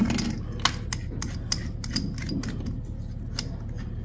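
Irregular small metal clicks and taps as a hole saw arbor is worked by hand into the jaws of a DeWalt joist driller's keyed chuck.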